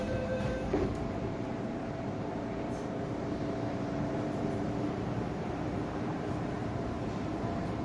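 MTR M-Train heard from inside the carriage as it draws to a stop: a steady rumble, with a motor whine that cuts off with a click about half a second in and a fainter, lower whine that dies away around halfway.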